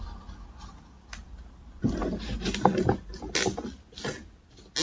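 Releasable plastic cable tie being fitted to a chalk line reel by gloved hands: quiet at first, then rustling handling noise with a few sharp plastic clicks from about two seconds in.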